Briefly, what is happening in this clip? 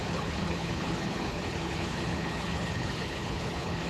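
Washington Metro Red Line train running in an underground station: a steady rumble with a low hum that swells and fades, and a few faint clicks.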